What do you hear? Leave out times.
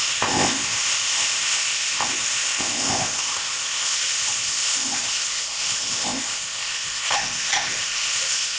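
Minced beef and onions sizzling steadily in a frying pan as they brown, stirred with a spatula. A few sharp knocks of the utensils on the pan stand out.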